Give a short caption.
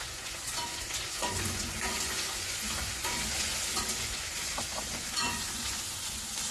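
Sliced onions sizzling in hot oil in a stainless-steel kadai, stirred with a steel ladle that clinks and scrapes against the pan.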